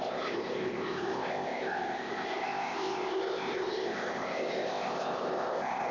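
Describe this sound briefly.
Racing motorboat engines at full throttle, a loud, steady high-revving drone with several engine notes overlapping.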